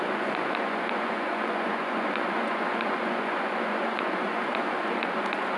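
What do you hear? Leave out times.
Steady room hiss with a faint low hum, broken by a scattered handful of small light clicks and taps, like a hand handling a phone.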